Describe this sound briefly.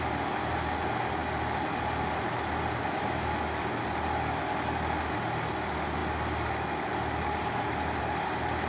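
Tractor engine and farm machinery running steadily, with an uneven low throb underneath.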